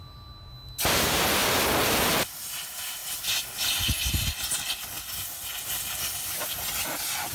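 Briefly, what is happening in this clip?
Compressed-air blow gun blasting dust out of a truck's A/C blower housing and dashboard vents.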